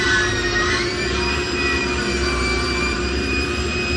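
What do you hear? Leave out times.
Sliding table saw ripping the live edge off a thick birch slab: a steady whine of the spinning blade over the noise of the cut.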